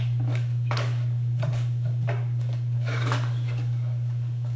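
Plastic car tail light assembly being handled: soft scrapes and a few small clicks as its plastic trim plate is pressed into place and the lamp is turned over on a paper-covered bench. A steady low hum runs underneath.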